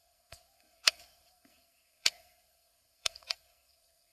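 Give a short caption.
Sharp, separate knocks from a bamboo-handled fishing spear being jabbed into the water and the brushy bank, five or six in all.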